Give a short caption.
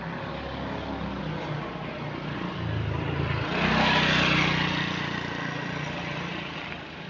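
A motor vehicle passing by.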